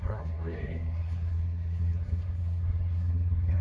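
A voice speaks briefly in the first second, over a steady low rumble.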